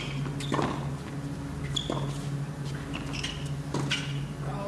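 Tennis ball struck back and forth in a serve and rally on a hard court: about four sharp pops a second or more apart. Short high squeaks of shoes on the court and a low steady arena hum run under them.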